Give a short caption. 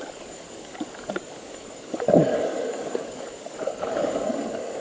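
Muffled water movement and bubbling picked up by an underwater camera.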